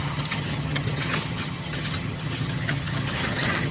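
Hard plastic toy parts clicking and rattling as hands handle and fit them. The clicks are irregular, with a louder cluster near the end.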